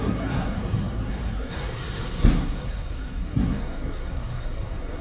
溪湖福安宮, Xihu Township - In the temple
In the temple, Traffic sound
Changhua County, Taiwan, 6 April 2017